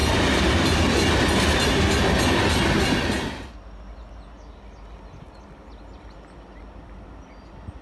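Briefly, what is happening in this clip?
Freight train tank cars rolling past, a steady rumble with rhythmic clacking of the wheels over the rail joints.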